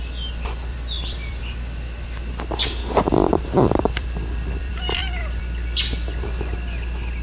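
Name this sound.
cat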